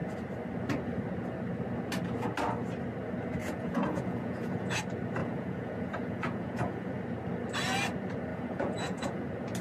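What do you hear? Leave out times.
Handheld power drill boring holes in a wooden shelf board in short bursts, among a string of clicks and knocks from the board and drill being handled.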